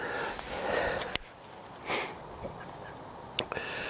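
A person's short sniff about two seconds in, with a sharp click before it and another faint click near the end.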